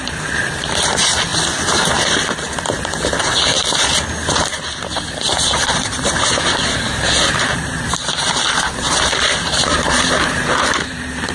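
Glossy catalogue pages being turned by hand, the paper rustling and crinkling in many short crackles that come and go.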